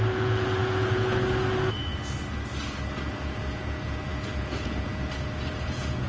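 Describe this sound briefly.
Steady low rumble of motor vehicles with a faint steady hum.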